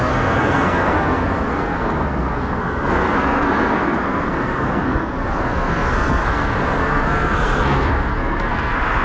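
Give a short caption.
Continuous road and street-traffic noise from a ride on an electric bike, a steady rushing noise that eases slightly in the later part.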